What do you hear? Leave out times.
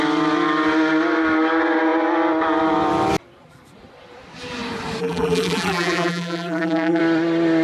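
Racing motorcycles passing flat out one after another, each high-revving engine note dropping in pitch as the bike goes by. The passes are cut together, so the sound changes abruptly several times.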